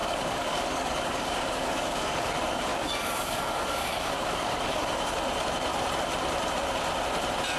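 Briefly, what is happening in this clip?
Sawmill flat-belt drive running.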